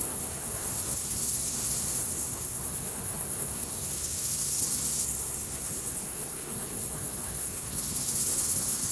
Kastna Tammik seashore
insect life by the seashore
18 July